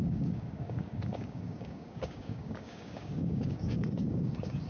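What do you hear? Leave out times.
Outdoor street sound on a walk over cobblestones.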